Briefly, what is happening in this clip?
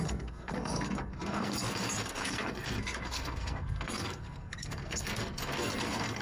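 Steel tie-down chain rattling and clinking in irregular bursts as it is dragged over the trailer deck and worked onto a chain binder and hook.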